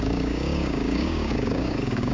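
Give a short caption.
2004 KTM 450 enduro motorcycle's single-cylinder four-stroke engine running hard and being revved, its pitch rising and falling again and again.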